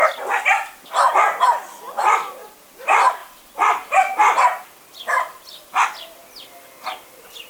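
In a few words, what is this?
dog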